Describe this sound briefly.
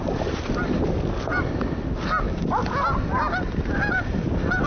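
Two geese honking repeatedly as they take off from the pond and fly off.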